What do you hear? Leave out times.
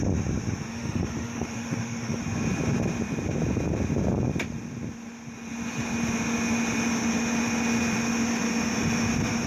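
Hyundai crawler excavator's diesel engine running under load as its hydraulics push on the boom and bucket.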